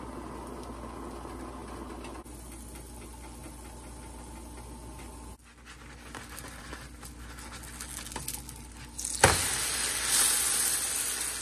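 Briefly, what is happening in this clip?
Kitchen food-preparation sounds in several short cut-together clips.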